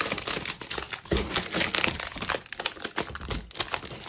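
Clear plastic sleeve crinkling, with paper sheets rustling, as a pack of specialty designer series paper is handled and worked in and out of its wrapper, in an irregular run of crackles.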